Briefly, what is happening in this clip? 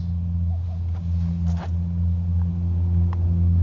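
A 40v cordless string trimmer's electric motor running with its head spinning and no string out: a steady low hum that grows slowly louder.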